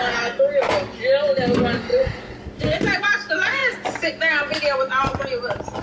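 Indistinct voices talking, with a few sharp knocks from something handled: one at the start, one about a second in and one about three seconds in.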